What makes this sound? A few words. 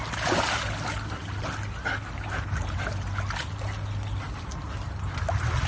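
water splash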